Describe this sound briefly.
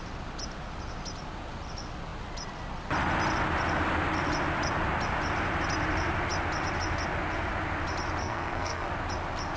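Insects chirping in short, rapidly repeated pulses over a steady background hiss picked up by a trail camera.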